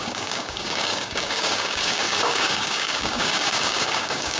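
A large plastic bag of popcorn crinkling and rustling as a hand digs into it, a continuous crackly rustle with many small irregular crackles.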